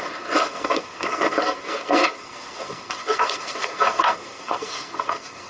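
Light handling noise from needle-nose pliers and fingers working a bell crank and its wires inside a balsa model-airplane wing: irregular small scrapes and clicks, with one sharper click about four seconds in.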